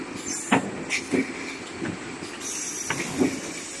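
Automatic aerosol-can case packer running: a series of sharp clunks and knocks as its pneumatic gripper head and cylinders move the cans, with compressed air hissing from about two and a half seconds in.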